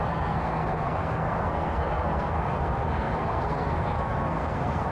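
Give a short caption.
Steady outdoor background noise with a low hum underneath, and a few faint short high-pitched chirps.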